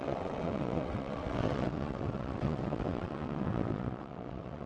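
Wind rushing over the microphone mixed with the engine and road noise of a motor scooter being ridden in traffic; the noise eases slightly about four seconds in.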